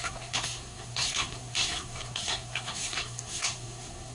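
Irregular clicks and light clinks of an Azodin Blitz paintball marker being handled as its barrel is fitted, with a sharper click near the middle and another near the end.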